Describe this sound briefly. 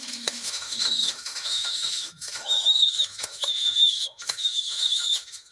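Pigeons calling.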